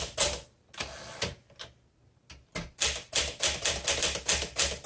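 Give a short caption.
1957 Smith Corona Sterling manual typewriter being typed on.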